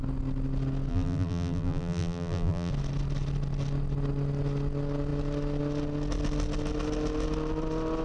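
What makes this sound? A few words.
car engine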